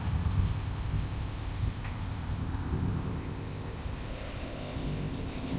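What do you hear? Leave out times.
A low, steady engine hum from a motor running somewhere near.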